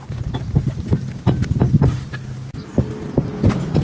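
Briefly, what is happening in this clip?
Hands working plastic pipe fittings and green hose onto a barbed nipple.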